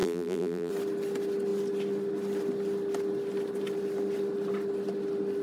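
A steady electrical hum with light scattered clicks and rustles.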